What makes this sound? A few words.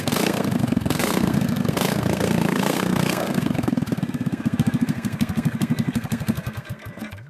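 mini bike engine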